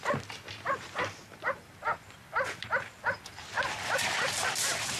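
A dog barking over and over in short, even barks, about three a second. In the last second or so, footsteps crunching on gravel become the loudest sound.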